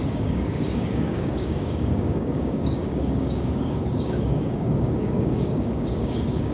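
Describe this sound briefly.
Steady low outdoor background rumble with small birds chirping, short high calls scattered through the whole stretch.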